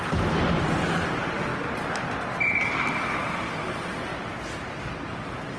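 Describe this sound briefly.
Ice rink during a hockey game.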